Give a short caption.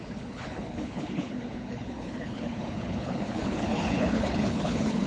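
Intermodal freight train of well cars and double-stacked containers rolling past at close range.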